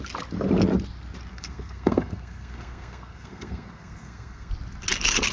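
A small smallmouth bass being landed by hand beside a kayak: water splashing and handling knocks. Near the end comes a burst of rapid clicking and rattling.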